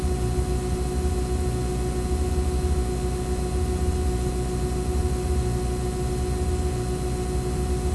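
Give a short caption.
Steady electrical hum made up of several fixed tones over a constant hiss, unchanging throughout, with no other sound.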